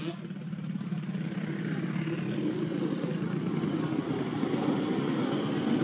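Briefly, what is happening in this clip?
Motocross dirt bike engines running at the track.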